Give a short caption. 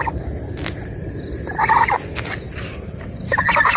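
Domestic white geese honking.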